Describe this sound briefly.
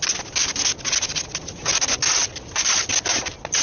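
Sanding the epoxy filler where the foam meets the cedar on a bench seat: irregular scratchy strokes of abrasive rubbing over the surface.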